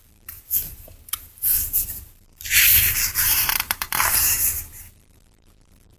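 Comic book pages being handled and turned over, the paper rustling and sliding in several bursts, loudest about three seconds in, with a few crisp crackles as the page flips.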